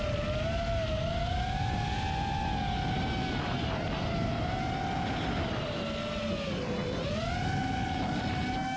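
FPV drone's motors and propellers whining, the pitch rising and falling with throttle, dipping just at the start and again about six and a half seconds in before climbing back up. A steady rushing noise runs underneath.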